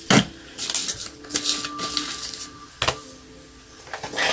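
Handling noise: a sharp knock about a third of a second in and another about three seconds in, with short scratchy rustles between them.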